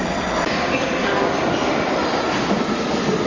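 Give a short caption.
A train running over the rails, a steady rumble with thin high wheel squeals over it.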